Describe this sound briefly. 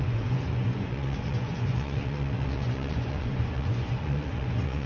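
Steady low background hum.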